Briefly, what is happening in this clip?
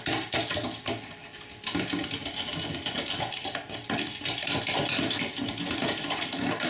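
Spoons scraping and clicking against a plastic container as glue and water are stirred together.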